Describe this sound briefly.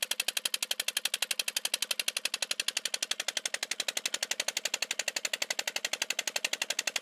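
Petter stationary engine running steadily with a rapid, even firing beat as it drives a tube-well pump by a flat belt.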